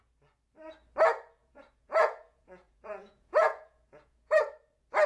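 An Old English Sheepdog gives a series of short, pitched barks on command as a counting trick: six loud barks about a second apart, with softer short sounds between them.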